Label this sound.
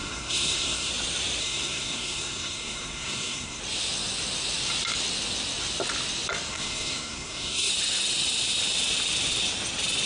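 knife chopping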